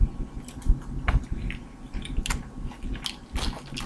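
Eating crawfish: wet chewing and biting, with irregular sharp clicks and cracks as the shells are broken and peeled.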